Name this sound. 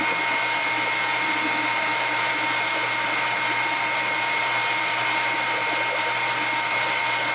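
hair dryer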